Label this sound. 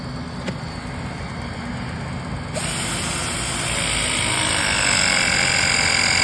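press tool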